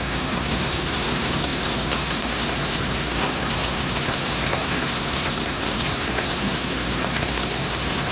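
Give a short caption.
Breaded buffalo fish rib pieces shallow-frying in about half an inch of canola oil.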